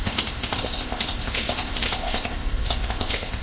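Computer keyboard typing, faint: quick, uneven runs of key clicks with brief pauses between them.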